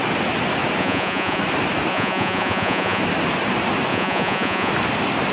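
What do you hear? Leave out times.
Cloudburst flash flood: a torrent of muddy water carrying rocks and debris rushing down a road, a steady, unbroken rush of water.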